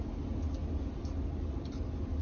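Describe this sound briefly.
Steady low road and engine rumble heard inside the cabin of a moving van.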